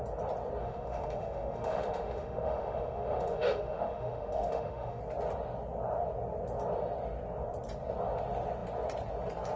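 Handheld fetal Doppler's speaker giving a steady whooshing static, broken by irregular scratchy clicks as the probe moves over the gel. The signal is not yet a clear heartbeat tone while the probe searches for the baby's heartbeat.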